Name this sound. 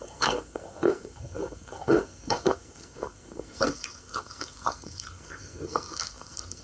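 chewing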